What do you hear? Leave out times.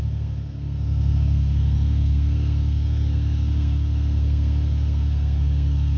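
Infiniti G37xs's 3.7-litre V6 running through test pipes in place of its catalytic converters, a loud, steady exhaust drone at an even engine speed.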